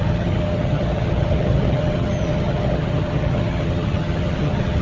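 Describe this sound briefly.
Diesel generator carried in an ex-203-series commuter car running steadily, giving a constant low hum with a steady higher tone over it. It supplies the car's onboard power.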